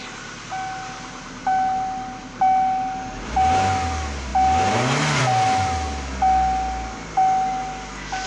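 2010 Hyundai Getz 1.4-litre four-cylinder petrol engine revved once up to about 4,000 rpm and let back down. A dashboard warning chime beeps steadily about once a second throughout.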